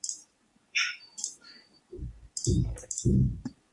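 A few faint, sharp clicks in the first second and a half, then three short, muffled thumps, with silent gaps between them.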